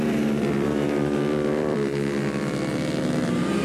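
Several racing motorcycle engines at high revs, their pitch rising and falling with throttle and gear changes, with a step in pitch about halfway through.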